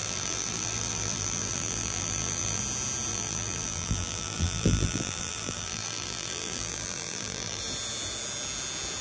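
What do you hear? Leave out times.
Electric tattoo machine buzzing steadily as the needle works on skin.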